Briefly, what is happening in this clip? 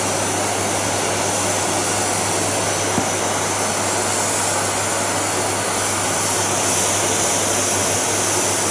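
Miele canister vacuum cleaner running steadily while vacuuming carpet: a continuous rushing of air with a high whine.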